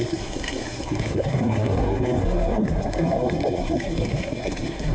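Underwater water noise picked up by a submerged camera: a dense, continuous rumble and churn of moving water and bubbles, with scattered small clicks and crackles.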